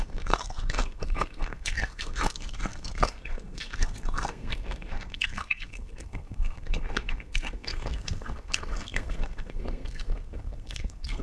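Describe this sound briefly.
Close-miked biting, chewing and crunching of braised chicken feet in spicy sauce, a steady run of irregular crackling clicks.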